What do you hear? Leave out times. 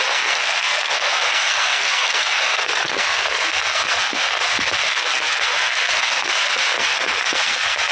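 Heavy rain falling.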